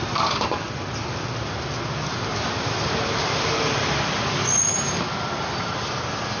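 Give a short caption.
Steady street ambience: a continuous low rumble of passing road traffic.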